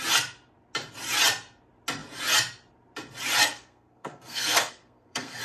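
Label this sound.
file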